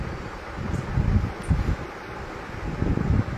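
Air buffeting the microphone: irregular low rumbling gusts over a steady hiss.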